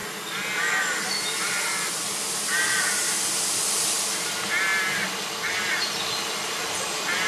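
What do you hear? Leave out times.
A crow cawing over and over, short harsh calls often in pairs.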